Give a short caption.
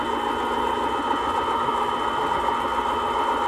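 Small lathe motor spinning a ring on a mandrel at a constant speed while the ring is sanded and polished by hand; a steady whine that does not change in pitch or level.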